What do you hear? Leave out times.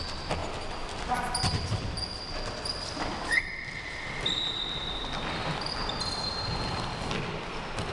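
Many short, high sneaker squeaks on a hardwood gym floor as futsal players run and turn, mixed with knocks of the ball being kicked and bouncing, in an echoing gym hall.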